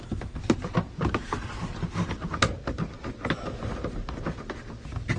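Irregular clicks, taps and rustling of hands working an antenna cable through behind a pickup's dashboard, with a few sharper knocks.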